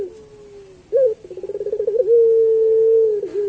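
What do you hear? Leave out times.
Caged puter pelung, the long-voiced Indonesian strain of Barbary dove, cooing over and over in a steady run.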